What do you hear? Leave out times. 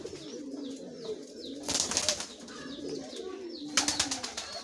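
Many domestic pigeons cooing continuously, their low calls overlapping.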